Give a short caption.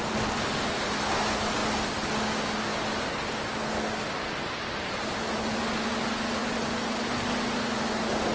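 Electric pusher motor and propeller of a Mako FPV flying wing, heard through its onboard camera in flight.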